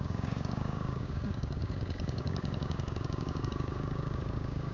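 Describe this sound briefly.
KTM RC 200's single-cylinder engine running under way, heard from the rider's seat.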